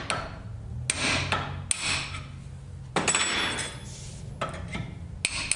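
Hammer blows on a steel punch, driving the old pin out of a worn AMC Javelin door hinge clamped in a bench vise so the hinge can be rebushed. A series of irregularly spaced, sharp metal strikes, each ringing briefly.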